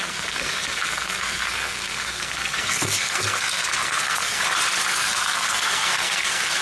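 Chicken pieces sizzling and crackling as they fry in hot oil in an electric skillet. A couple of light knocks come about three seconds in, after which the sizzling grows louder.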